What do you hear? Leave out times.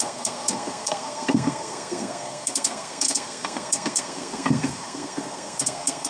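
Sharp plastic clicks, one at a time and in quick groups of two or three, from a Mercedes-Benz Audio 20 centre-console rotary controller being turned and pressed, with a few soft low thumps.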